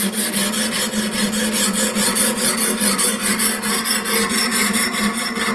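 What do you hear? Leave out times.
Hand-held DMT diamond sharpening stone stroked rapidly back and forth along a steel hunting knife's edge to grind its bevel: a continuous run of fast scraping strokes.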